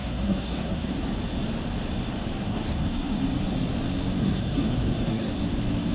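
Electric nail drill running with a small cone-shaped bit worked around the cuticle of a fingernail during drill cuticle care: a steady motor hum whose pitch wavers slightly, over a high hiss.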